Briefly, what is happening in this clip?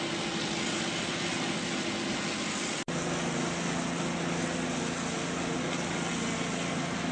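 Log lathe running: steady machine noise with a motor hum, changing abruptly a few times.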